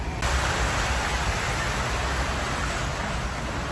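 A vehicle's tyres running through shallow muddy floodwater: a steady rushing hiss of water that starts suddenly about half a second in, over the low rumble of the vehicle.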